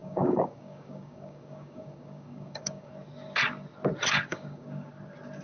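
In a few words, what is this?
computer clicks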